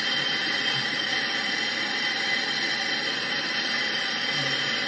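MAPP gas hand torch burning with a steady hiss as it heats a copper tube to red for brazing with silver rod.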